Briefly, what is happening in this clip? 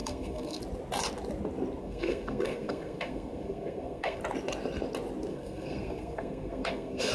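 A child chewing a mouthful of Chester's Flamin' Hot Fries, crunchy corn-and-potato snack sticks. Faint, scattered crunches.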